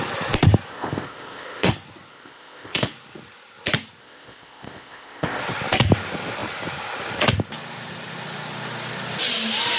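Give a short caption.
A nail gun firing about two dozen single shots at irregular spacing, driving nails into hardwood panels as a cabinet box is fastened.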